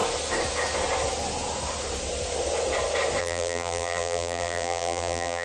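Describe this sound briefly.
Pressure washer's water jet spraying onto a bare engine block: a steady, loud hiss of spray over a low, even hum.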